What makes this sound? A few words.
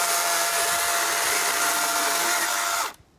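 chainsaw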